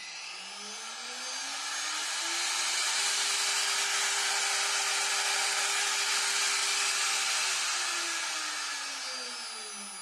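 Chinese GDZ80X73 2.2 kW air-cooled spindle motor, run from a VFD, spinning up with a rising whine to its top speed of 24,000 rpm (400 Hz) and holding there for about four seconds over the hiss of its cooling fan. It then winds down, the whine falling away near the end.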